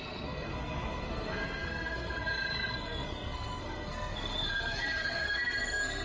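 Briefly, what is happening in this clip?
R62A subway car rumbling along the rails, heard from inside the car.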